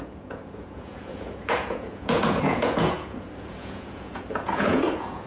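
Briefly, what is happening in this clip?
Clatter and clunks of a Thermomix being opened: the plastic simmering basket lifted off the lid, the lid taken off, and the stainless steel mixing bowl lifted out of its base.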